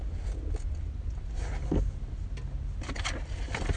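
Pencil scratching faintly on lined notebook paper in a few short strokes, over a low steady hum.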